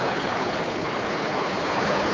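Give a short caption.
Steady, loud rushing noise on the onboard audio of an Easystar FPV foam plane in flight.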